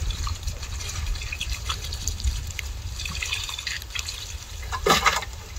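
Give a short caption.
Water pouring from a plastic watering can onto freshly dug soil, trickling and dripping.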